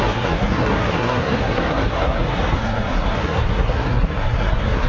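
Strong wind buffeting the microphone, over the steady wash of ocean surf breaking on the beach below.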